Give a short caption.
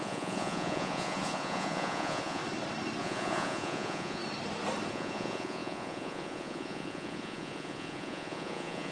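Steady outdoor background drone, mostly low, with a faint steady high-pitched tone over it and a few faint ticks.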